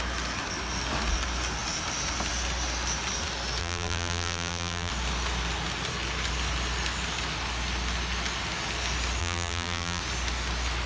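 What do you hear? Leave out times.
Model train running on the layout's track: a steady faint hiss of wheels and motor.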